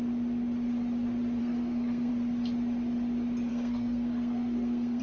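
A steady low hum held on one pitch, with a faint click about two and a half seconds in and another near the end.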